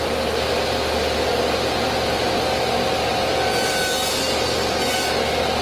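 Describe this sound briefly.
Small table saw running steadily as a crosscut sled carries wood rails over the blade, cutting tenon cheeks.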